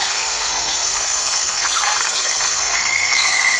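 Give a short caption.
Forest ambience.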